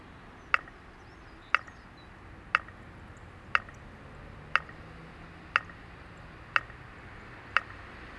Kijkduin, Laan van Meerdervoort, red light on a huge boulevard.
Den Haag, Netherlands, 30 March, 11:30